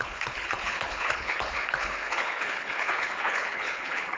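Audience applauding: many people clapping at once, a dense, even patter of claps.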